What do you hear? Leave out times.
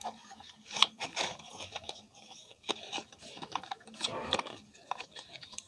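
Paper and cardboard gift packaging handled by hand.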